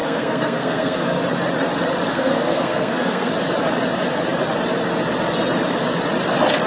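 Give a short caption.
JCB backhoe loader's diesel engine running steadily.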